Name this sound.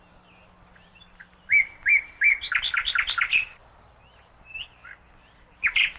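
bird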